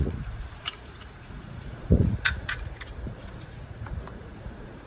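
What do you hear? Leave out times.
Metal wrenches clinking and being handled.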